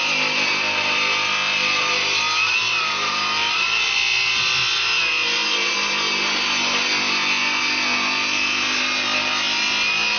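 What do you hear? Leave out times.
Circular saw plunge-cutting through a wooden tongue and groove siding board along a guide, its motor holding a steady high whine under load.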